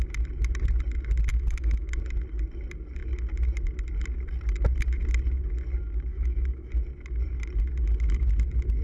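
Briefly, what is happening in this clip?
Cyclocross bike ridden over grass, leaf litter and dirt, heard from a handlebar-mounted camera: a steady deep rumble of tyres and wind on the microphone, with frequent small rattles and knocks from the bike.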